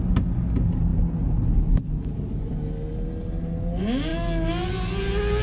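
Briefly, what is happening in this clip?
Suzuki GSX-R1000 L7 inline-four with a full Akrapovic exhaust accelerating hard.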